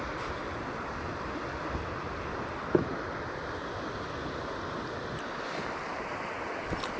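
Steady rush of shallow river water flowing over rocks, with a single sharp knock about three seconds in.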